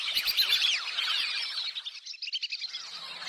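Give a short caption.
A flock of whistling ducks calling: many high, thin whistles overlapping in a continuous chorus.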